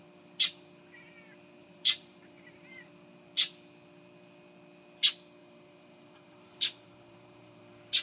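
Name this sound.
mockingbird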